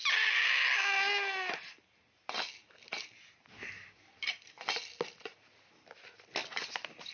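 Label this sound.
baby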